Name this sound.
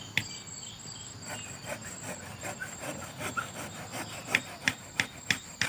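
hammer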